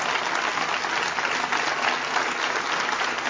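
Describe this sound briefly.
Large crowd applauding.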